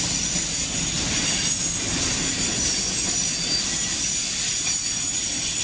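Freight train cars rolling past close by: a loud, steady rumble of wheels on rail with a high, steady wheel squeal over it.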